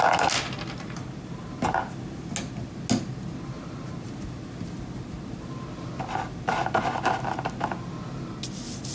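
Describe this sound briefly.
Paintbrush brushing and scratching across paper in short spells.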